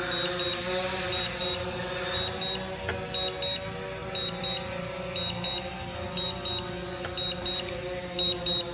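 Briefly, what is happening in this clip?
DJI Phantom 4 Pro quadcopter's propellers humming steadily as it descends to land.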